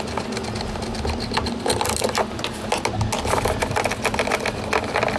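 A No. 3 Phillips screwdriver turning screws out of a golf cart's plastic beverage holder: a run of quick, irregular small clicks and scrapes.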